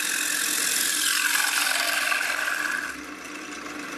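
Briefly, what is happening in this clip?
Turning tool cutting into a spinning block of scrap 2x8 on a wood lathe, hollowing out its centre as shavings peel off.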